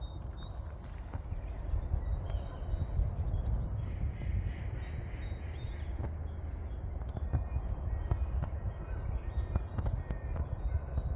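Footsteps on a park path over a steady low rumble, with small birds chirping near the start and a harsher bird call about four seconds in.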